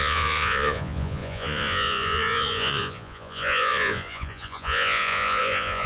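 African buffalo calf bawling in distress while wild dogs attack it: four drawn-out, wavering calls with short gaps between them.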